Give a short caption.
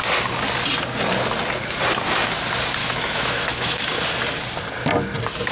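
Someone crawling through a crawl space, scuffing and crinkling against crumpled sheeting.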